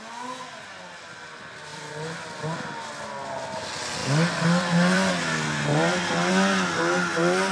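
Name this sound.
snowmobile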